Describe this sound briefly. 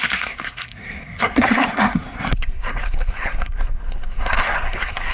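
Digging by hand in a water-filled hole in wet beach sand: water sloshing and splashing, with scrapes and knocks.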